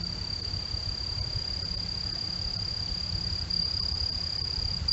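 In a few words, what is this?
insect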